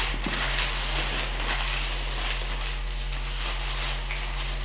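Strips of handmade Korean paper rustling and rubbing as they are twisted between the fingers into cord (jiseung), over a steady low hum.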